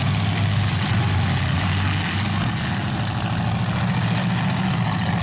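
Several demolition derby cars' engines running at once, a loud, steady low drone.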